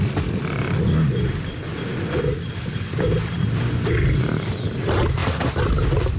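Lions growling during mating: a run of low, uneven growls, with a few sharp clicks about five seconds in.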